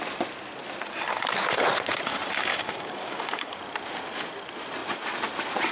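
Fleece blanket and quilted nylon sleeping bag rustling and crinkling as an Italian greyhound digs and turns to nest in its bedding, with a burst of sharper scratchy crinkles between about one and three and a half seconds in.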